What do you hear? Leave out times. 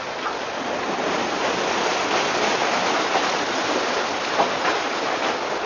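Water washing against the harbour shore.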